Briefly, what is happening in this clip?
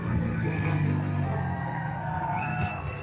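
Crowded swing-boat fairground ride in motion: a steady low engine drone under long, wavering shouts and cries from the riders and the crowd.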